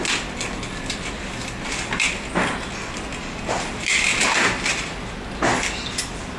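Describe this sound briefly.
Scattered light clicks and taps from hands shaping dough balls, with glass bangles clinking now and then, over a steady low hum.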